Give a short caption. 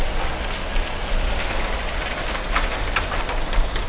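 Wind buffeting the microphone with a steady low rumble.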